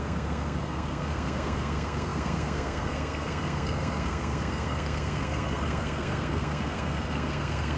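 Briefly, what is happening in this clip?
A steady, low engine hum of vehicles idling.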